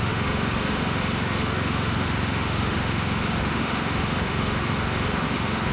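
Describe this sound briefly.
A small engine running steadily at a constant speed, with no change in pitch or level.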